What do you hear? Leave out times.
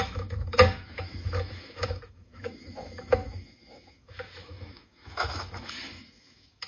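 Small metal clicks and taps of a Remington Model Four rifle's trigger group being handled and fitted into the receiver.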